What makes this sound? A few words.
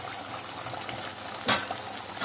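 boiling curry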